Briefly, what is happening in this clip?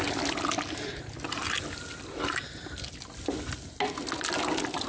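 A long spatula stirring tripe frying in ghee in a large aluminium pot: wet stirring and bubbling, with irregular clicks and knocks of the spatula against the pot.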